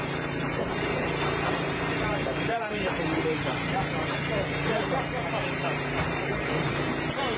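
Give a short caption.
A motor hums steadily throughout, with people talking over it.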